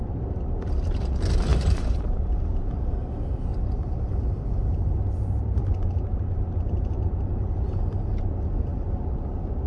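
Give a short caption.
Pickup truck driving along a country road towing a trailer, heard from inside the cab: a steady low drone of engine and tyre noise.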